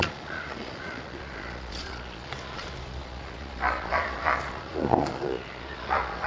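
Short animal calls over a low steady hum: three in quick succession about three and a half seconds in, a lower one about a second later, and two more near the end.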